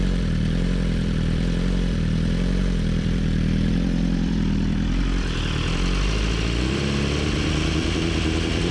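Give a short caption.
BMW S1000RR inline-four engine running in neutral through a short titanium aftermarket exhaust with its dB-killer baffle removed, loud and steady.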